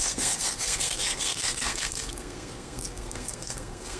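A knife sawing back and forth through cooked whole chicken, a faint quick rasping of strokes that is strongest in the first two seconds and lighter after.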